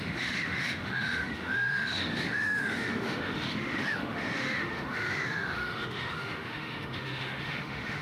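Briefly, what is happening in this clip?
A large flock of black-headed gulls calling non-stop, many harsh short calls overlapping, as they crowd over food thrown to them.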